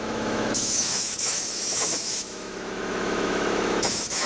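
Hissing spray from a pressurised nozzle, let off in bursts: one long burst starting about a second in, then two short bursts near the end.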